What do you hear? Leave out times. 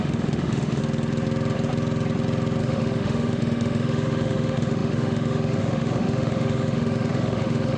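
Drift go-kart's small petrol engine idling steadily, with no revving or change in speed.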